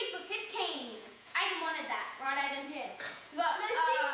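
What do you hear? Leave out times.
High-pitched children's voices exclaiming and chattering without clear words, with light clinking and crinkling of handled packaging underneath.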